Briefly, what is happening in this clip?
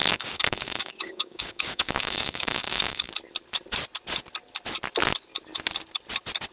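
Aerosol spray can of clear coat: rapid, regular clacking of the mixing ball as the can is shaken, broken by hissing bursts of spray.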